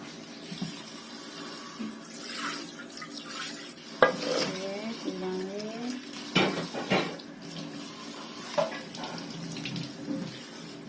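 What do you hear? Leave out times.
Kitchen tap running steadily into a stainless steel sink, splashing over blanched papaya flowers in a plastic colander as they are rinsed by hand.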